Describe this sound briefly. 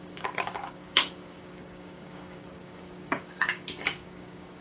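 Scattered knocks and clatter of kitchen items being handled: dried dates dropped into a blender cup, and a jar picked up and moved.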